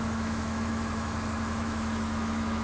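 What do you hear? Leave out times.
John Deere 4430 tractor's six-cylinder turbo diesel running steadily while pulling a field sprayer, heard from inside the cab as a loud, even drone.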